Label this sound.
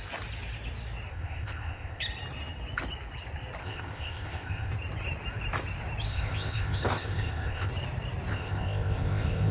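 birds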